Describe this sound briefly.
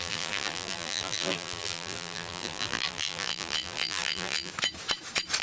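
Hand hammering during stone-and-wood building work.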